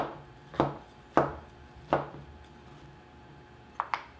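A pie server cutting down through the crisp crumb topping and crust of a baked apple crumb pie: four short crunches about two thirds of a second apart, then two quick light clicks about three and a half seconds in.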